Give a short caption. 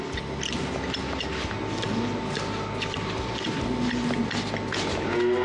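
A cow mooing.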